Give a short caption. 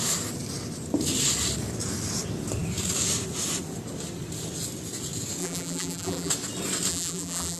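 Dry sand-cement chunks crushed and crumbled by hand into loose powder: gritty crunching and sifting in uneven bursts, with a few sharp cracks as pieces break off.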